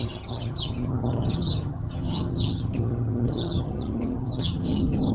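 Small birds chirping repeatedly in quick short calls, over a steady low hum.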